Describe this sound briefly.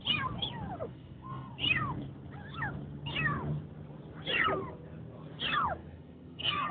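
Kittens mewing again and again.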